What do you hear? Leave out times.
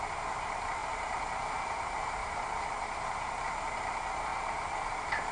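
Model train sound decoder (LokSound 3.5 with a Howes Class 153 sound project) playing a steady diesel idle through the model's small speaker, thin and mid-pitched with little bass.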